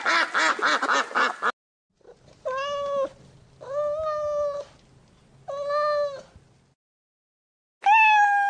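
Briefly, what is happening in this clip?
A run of animal calls.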